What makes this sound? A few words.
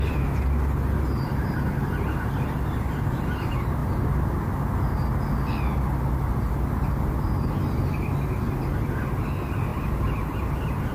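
bird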